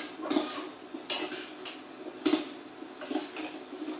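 Metal spatula clinking and scraping against a steel pan as food is stirred, in irregular strokes with the loudest clink about two and a half seconds in, over a faint steady hum.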